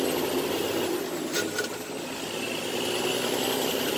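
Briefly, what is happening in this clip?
Heavy diesel truck engine running under load.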